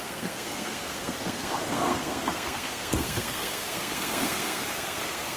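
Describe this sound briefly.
A fast river in spate after heavy rain, its white water rushing steadily over rocks.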